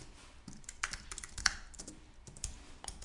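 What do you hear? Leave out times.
Typing on a computer keyboard: a run of irregular keystroke clicks with short pauses, as code is entered.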